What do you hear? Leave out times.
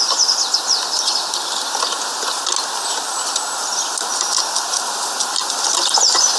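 Small birds feeding on a tray of sunflower seeds: rapid, irregular clicks and taps of beaks pecking and husks cracking and scattering.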